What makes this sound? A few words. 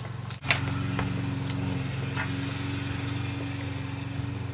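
background hum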